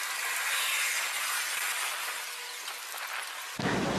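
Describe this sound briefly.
Outdoor ambience, mostly a faint high hiss with scattered small clicks.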